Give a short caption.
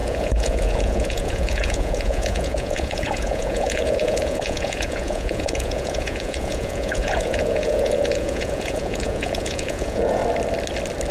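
Underwater sound picked up by a camera's microphone.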